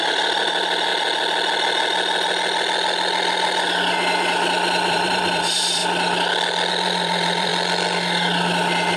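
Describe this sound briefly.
RC Liebherr mobile crane model working a lift: a steady engine-like drone under motor whine that rises and falls in pitch as the boom and hoist move. A quick high beep repeats through the first two-thirds, and a new lower hum rises in later on.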